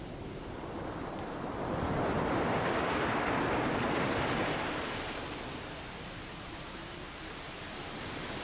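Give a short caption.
Mediterranean surf breaking and washing up a sandy beach. Each wave swells up and falls away.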